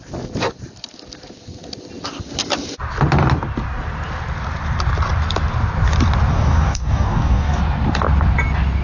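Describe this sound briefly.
Hands handling small plastic and metal parts of an RC boat: scattered clicks and rattles.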